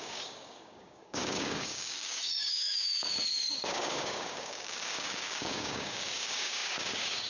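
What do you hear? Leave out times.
Consumer aerial fireworks going off in quick succession: repeated bangs of bursting shells with crackling between them.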